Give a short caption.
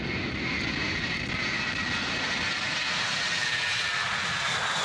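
Jet engines of a Boeing 707-138 at takeoff power.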